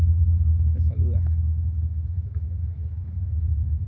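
Steady low rumble of wind buffeting the microphone on a moving small motorcycle, with the bike's running noise under it.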